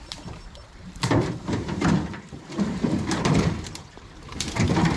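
Branches rustling and cracking, with hollow knocks and scrapes, as a small boat is worked through tangled brush at the creek's edge. The sound comes in four uneven bursts of crackle and thumps.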